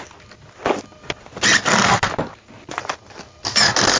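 A few brief rustles and scrapes of handling, loudest about two seconds in: a 2x4 block and paper-faced fibreglass insulation being shifted against wooden wall studs.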